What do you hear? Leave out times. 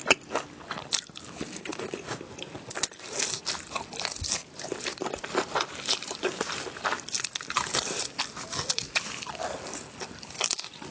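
Chewing and biting on cheese-dipped grilled pork back ribs: a dense, continuous run of quick clicks and crunches as the meat is gnawed off the bone.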